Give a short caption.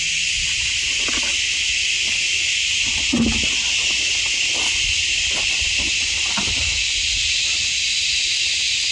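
Steady, high-pitched buzzing chorus of insects in the field.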